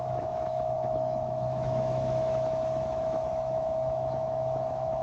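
Motorboat engine running at a steady speed, a drone that holds one pitch, under the rush of water and wind from the wake.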